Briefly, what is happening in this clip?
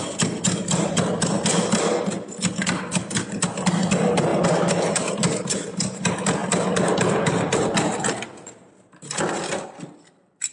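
A metal spoon scraping and chipping thick frost off the shelves inside a freezer in rapid strokes.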